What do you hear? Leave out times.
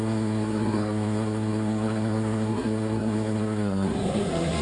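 DJI Phantom 2 quadcopter's electric motors and propellers whining steadily while it hovers, heard loud and close from the drone's own camera.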